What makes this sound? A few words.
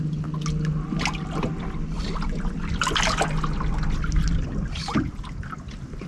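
trolling motor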